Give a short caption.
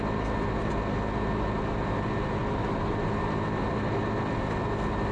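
Steady cabin noise of an Airbus A330-300 in flight: a constant drone of jet engines and rushing air, with a few faint steady tones running through it.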